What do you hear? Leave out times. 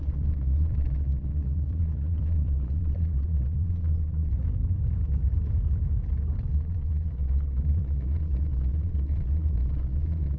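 Steady low rumble inside a moving car's cabin as it drives alongside a freight train, heard through closed windows. A faint hum shifts in pitch now and then.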